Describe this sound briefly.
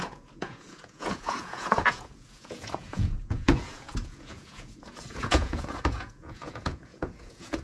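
Bicycle tyre and inner tube being pulled off the rim by hand: irregular knocks and thuds of the wheel being handled, with rubbing scuffs of rubber against the rim.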